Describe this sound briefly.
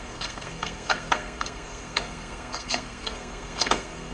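Irregular small clicks and taps as gloved hands work at a car battery and its fittings.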